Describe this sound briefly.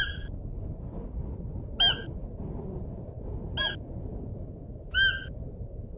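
Siberian musk deer calling.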